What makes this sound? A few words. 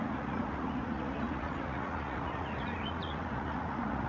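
ambience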